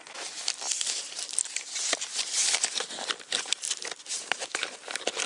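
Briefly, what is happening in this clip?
Close crinkling and crackling of something being handled.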